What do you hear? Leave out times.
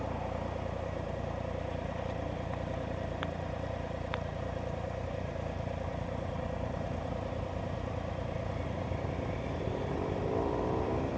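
A vehicle engine idling with a steady hum.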